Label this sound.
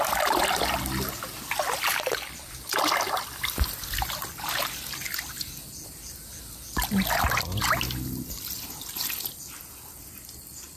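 water splashing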